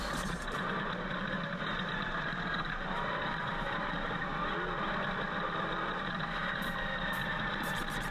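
Chevrolet LS1 V8 engine of an off-road race buggy running hard at speed, loud and steady, its pitch rising and falling slightly with the throttle.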